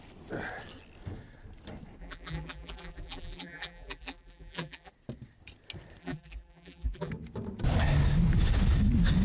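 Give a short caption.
Irregular clicks and knocks of a landing net, rod and tackle being handled in an aluminium boat with a freshly netted lake trout.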